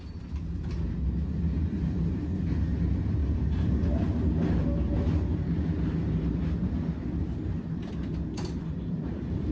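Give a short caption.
1920s single-bogie heritage tram running on its rails, heard from inside the car.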